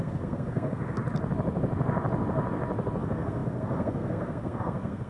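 Helicopter flying past, its rotors beating in a steady, rapid chop with engine noise, easing off slightly near the end.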